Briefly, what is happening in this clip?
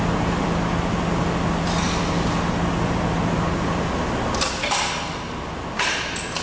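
A sheet-metal folding machine runs with a steady low hum while sheet metal is slid into place and folded.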